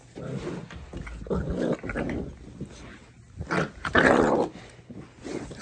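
Puppy growling in several short bouts while being riled up in rough play, the loudest bout a little past halfway.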